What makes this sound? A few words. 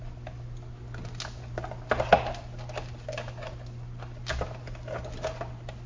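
plastic case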